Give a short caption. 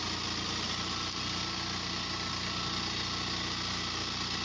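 Captain 25 hp compact tractor's diesel engine running steadily while it pulls a rotavator tilling orchard soil.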